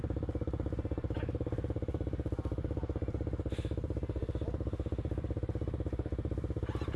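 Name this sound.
motorcycle engine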